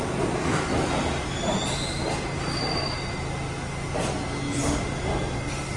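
R68 subway train rolling slowly along the station platform. Its wheels click over the rail joints, under a steady low hum, with brief high-pitched wheel squeals about one and a half to two and a half seconds in.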